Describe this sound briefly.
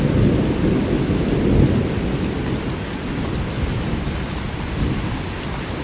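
Steady rain with low rolls of thunder rumbling through it, several times.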